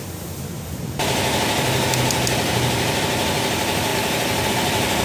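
Vehicle engine idling steadily, cutting in suddenly about half a second in.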